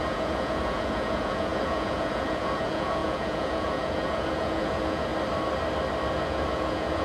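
Diesel freight locomotive running steadily, a constant engine drone with a few steady tones.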